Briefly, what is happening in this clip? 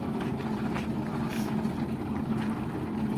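Tractor diesel engine running steadily at low road speed while towing a threshing machine, a low even hum with a few light rattles.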